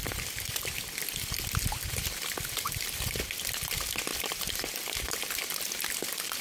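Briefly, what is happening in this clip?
Rain falling, with many separate drops ticking irregularly against a surface over a steady hiss.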